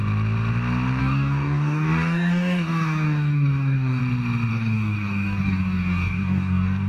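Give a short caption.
A 190cc pit bike's single-cylinder four-stroke engine, heard from a camera mounted on the bike, revs repeatedly climbing hard and falling back as it accelerates out of corners and slows for the next, with quick breaks in pitch at the gear changes. Wind noise rushes over the microphone throughout.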